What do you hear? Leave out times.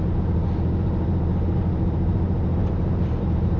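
Diesel engine of a 1984 Peterbilt 362 cabover truck running under way, with a steady droning note.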